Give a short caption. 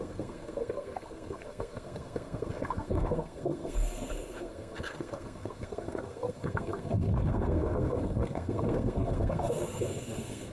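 Scuba regulator breathing underwater.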